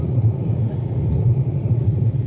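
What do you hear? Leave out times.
Road and engine noise heard from inside a moving car.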